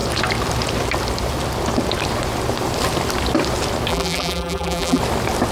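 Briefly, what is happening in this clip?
Hot oil in a wok sizzling steadily as balls of batter deep-fry, with scattered sharp crackles and pops throughout.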